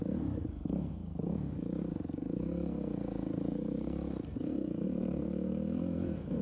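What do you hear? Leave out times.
Dirt bike engine running under way on a rough trail, its pitch rising and falling as the throttle is worked, with a few knocks and rattles from the bike over the ground.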